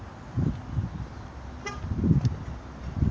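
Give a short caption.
Outdoor wind buffeting the microphone in uneven low gusts.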